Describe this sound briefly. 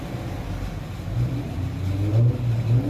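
A motor's low drone.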